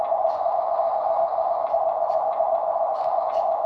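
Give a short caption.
Small brushed 280 electric motor and plastic gearbox of an RC dump truck whirring steadily as its wheels spin freely, with scattered light ticks over the whir.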